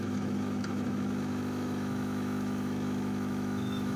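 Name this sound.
hot air gun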